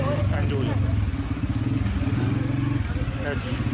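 A small engine running steadily close by, a low, evenly pulsing drone.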